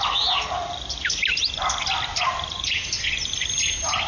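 Several birds singing and chirping, with a steady high trill and many quick rising and falling whistled chirps.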